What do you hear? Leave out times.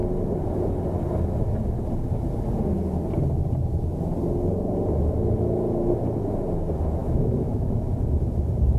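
Ford Focus engine revving up and dropping back again and again as the car accelerates, shifts and brakes through a slalom course, heard from inside the cabin over a steady low road rumble.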